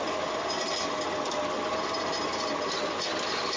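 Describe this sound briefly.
Vertical bandsaw running steadily, its blade cutting through an aluminium soft-jaw blank fed by hand, with a faint ticking over the steady cutting noise.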